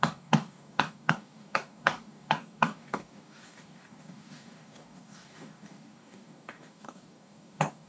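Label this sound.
scraping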